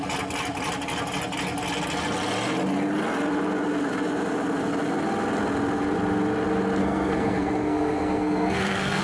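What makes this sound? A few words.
car engine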